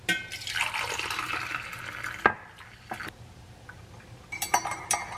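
Coffee poured from a stainless-steel thermal carafe into a ceramic mug: a steady splashing pour that stops about two seconds in with a sharp knock. A few light clicks and taps follow near the end.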